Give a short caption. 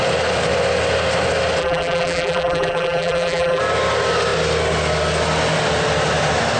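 Bobcat S220 skid-steer loader's engine running steadily as the machine drives with a loaded bucket and raises its lift arms.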